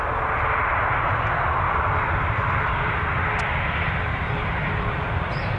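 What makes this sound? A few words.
jet engine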